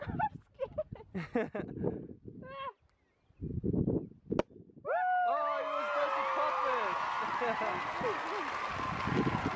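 A champagne cork pops a little over halfway through. Right after it, several people shriek and cheer loudly, their voices falling in pitch over a hiss.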